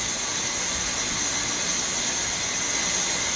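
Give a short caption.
Hair dryer blowing, a steady rushing hiss.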